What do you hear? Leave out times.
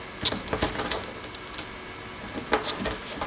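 A sheet of printer paper being folded and creased by hand on a table: scattered soft rustles and crisp little ticks of the paper over a low steady hiss.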